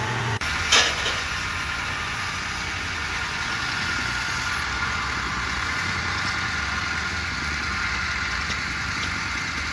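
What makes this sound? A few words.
diesel engine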